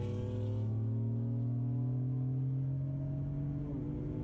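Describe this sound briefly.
Stage-4 tuned VW Up TSI's turbocharged three-cylinder engine at full throttle from a standing start, heard from inside the cabin.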